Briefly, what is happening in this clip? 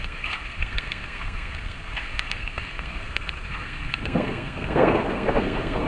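Mountain bike riding over a dry dirt and gravel trail, heard from a camera mounted on the bike or rider.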